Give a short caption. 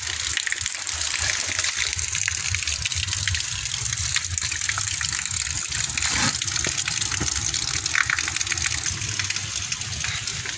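Muddy water flowing fast along a narrow concrete drain.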